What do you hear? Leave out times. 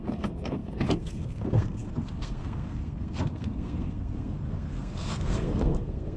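A car door being handled.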